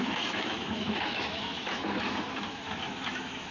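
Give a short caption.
Crawler excavator working soil: its engine running under the crackle and clatter of the bucket pushing and scraping earth and stones.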